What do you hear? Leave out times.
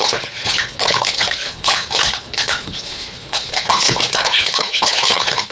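Plastic sport-stacking cups clattering as they are stacked up and brought down at speed, in fast runs of light clicks.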